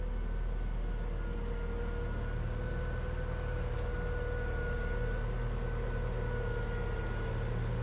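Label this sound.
tractor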